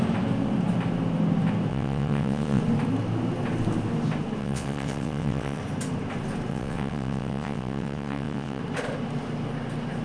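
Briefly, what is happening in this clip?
City route bus in motion, heard from inside the cabin: a steady diesel engine and road drone with small rattles, the engine note drifting up and down as the bus changes speed.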